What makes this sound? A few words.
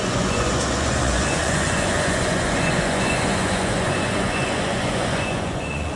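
bus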